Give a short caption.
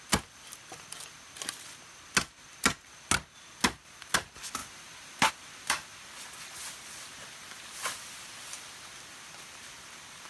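Bamboo being chopped with a blade.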